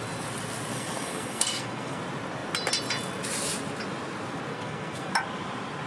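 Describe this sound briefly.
Metal utensils clinking and scraping against jars and a flat crepe griddle, in irregular sharp clinks, over a steady background of street noise.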